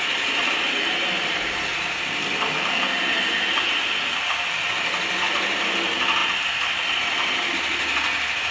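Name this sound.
drawing machine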